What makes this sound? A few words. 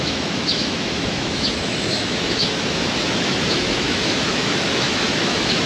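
outdoor ambience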